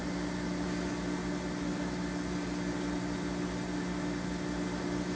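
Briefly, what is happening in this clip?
Steady hum of a 29-gallon Biocube reef aquarium's running equipment, its circulation pump and hood fans: a few held low tones over an even hiss.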